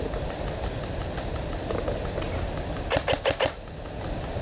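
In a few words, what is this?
airsoft gun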